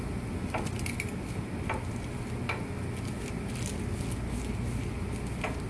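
Aluminum foil crinkling and crackling as hands press and smooth it, along with tape, around a glass bottle: scattered sharp crackles over a steady low hum.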